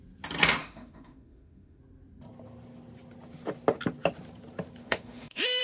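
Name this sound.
oscillating multi-tool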